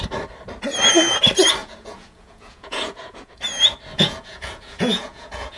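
Dog panting: quick breathy huffs in uneven bursts, with a few short, high, thin notes among them.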